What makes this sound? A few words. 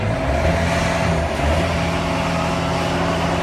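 ship machinery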